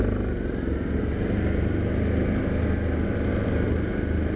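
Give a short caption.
ATV engine running under way on the trail, holding a steady note with small rises and falls in engine speed.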